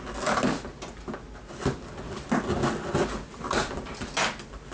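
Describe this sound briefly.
Long cardboard shipping box handled on a wooden table: scattered light knocks and scrapes of cardboard.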